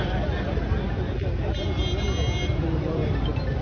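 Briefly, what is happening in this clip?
Crowd chatter around a car, with a car horn tooting a few times.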